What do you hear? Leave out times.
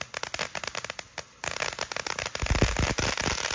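Blue Dragon 'Ghost Rider' firework firing shot after shot: dense, continuous crackling throughout, with a few deeper thumps as shots launch and break.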